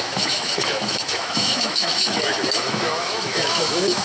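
Footsteps knocking on a wooden plank boardwalk as several people walk, with people's voices talking in the background.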